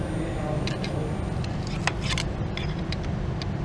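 Scattered light clicks and clinks of tools and small metal parts being handled during engine work, about half a dozen, over a steady low hum.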